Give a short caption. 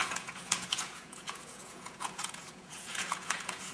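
Crumpled paper pages of a handmade sketchbook rustling and crackling as they are handled and turned, in irregular bursts.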